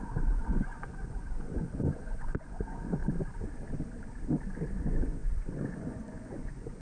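Muffled underwater sound from a camera held under water: irregular low rumbles of water moving against the housing, with one sharp click about two and a half seconds in.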